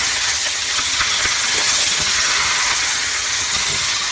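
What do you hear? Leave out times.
Raw pork ribs sizzling as they sear in hot oil in a wok, with a steady frying hiss while a wooden spoon stirs them.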